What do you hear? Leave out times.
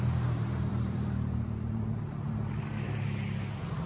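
Sea waves washing in.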